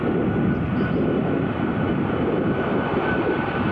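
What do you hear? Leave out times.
Boeing 737 MAX's two CFM LEAP-1B turbofans at take-off thrust. The jet noise with a steady fan whine grows louder as the airliner climbs out overhead. The whine drops in pitch as it passes, and the sound fades as it flies away.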